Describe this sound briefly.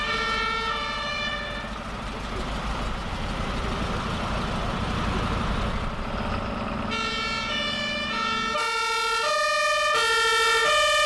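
Fire engines' German two-tone sirens (Martinshorn) sounding in an alternating high–low pattern as the trucks pass.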